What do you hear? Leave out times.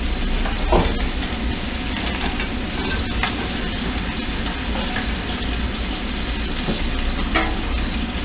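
Strips of bacon sizzling steadily in a frying pan.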